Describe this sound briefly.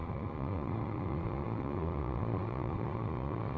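Small motorcycle's engine running steadily while being ridden.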